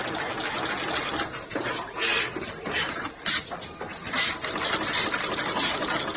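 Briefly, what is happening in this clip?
Multi-core cable stripping and ferrule crimping machine at work.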